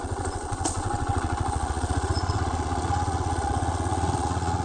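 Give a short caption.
Motorcycle engine running as the bike rides along a dirt trail. Its sound drops and picks up again several times.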